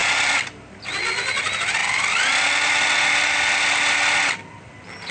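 12V cordless drill run in short trigger pulls. The motor whines up in pitch, holds a steady speed and stops, three times: one run cuts off just under half a second in, the next rises and holds for about three seconds, and a third starts near the end. It turns freely without catching or wobbling.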